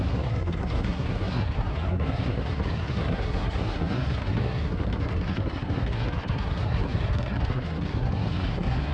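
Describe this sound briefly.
Steady wind noise buffeting the microphone of a touring motorcycle at road speed, over the low, even rumble of its engine.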